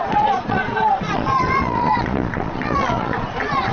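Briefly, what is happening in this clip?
Several spectators at a football game shouting and calling out over one another while a play runs, their voices overlapping and rising and falling in pitch.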